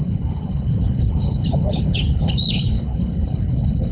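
Steady high-pitched drone of crickets and other insects, with a few short bird chirps about two seconds in, over a low rumble.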